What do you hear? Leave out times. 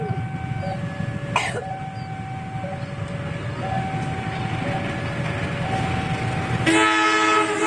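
A level-crossing alarm chiming in two alternating tones.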